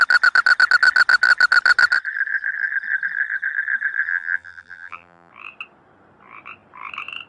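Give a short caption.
American green treefrog calling.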